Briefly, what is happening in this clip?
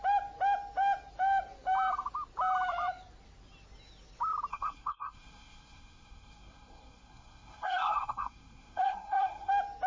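Zebra doves (Bangkok-bred perkutut) cooing in four bouts separated by short pauses. Each bout opens with a rising note and runs into a quick string of short, evenly spaced coos.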